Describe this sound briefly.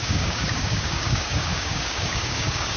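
Thin waterfall splashing down a rock face in a steady rush of water, with gusts of wind buffeting the microphone.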